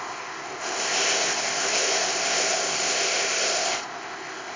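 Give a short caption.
Oil-finished wooden handle being polished against a spinning buffing wheel on a lathe.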